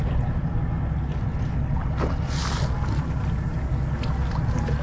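Boat under way on open water: a steady low motor rumble with water rushing past the hull and wind on the microphone, and a brief splash-like hiss about two seconds in.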